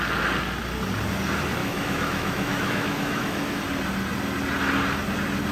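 Ford Ranger's 3.2-litre five-cylinder turbo-diesel idling as the lifted ute creeps backward onto a chassis dyno, with a steady rushing noise over the low engine hum.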